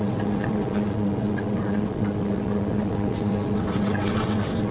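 A steady low hum throughout, with short rustles of hands in disposable plastic gloves handling things. The longest rustle comes a little past the middle.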